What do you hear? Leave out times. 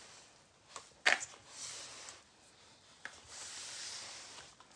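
Hands mixing and kneading wet bread dough in a plastic basin, just after the liquid has gone into the flour: soft rubbing and squishing in stretches. Two sharp knocks cut through it.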